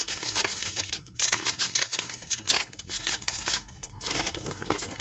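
Packaging being handled: a foil anti-static bag crinkling and things rustling in a cardboard box, a dense, irregular run of quick crackles and taps.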